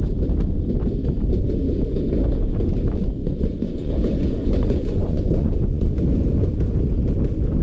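Passenger train coaches running on the line: a steady, loud low rumble of wheels on rail with many sharp clicks and knocks of the running gear and rail joints.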